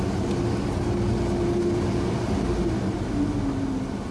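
Steady low mechanical rumble of automated car wash machinery and the idling car, heard from inside the car cabin. A motor hum runs through it and steps down in pitch about three and a half seconds in.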